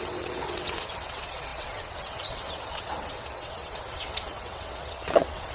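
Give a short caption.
Chopped vegetables, tomatoes and ham frying in a pan over an open fire, with a steady quiet sizzle. A few sharp clicks and knocks sound now and then.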